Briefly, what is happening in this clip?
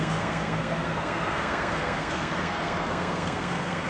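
Steady road traffic noise.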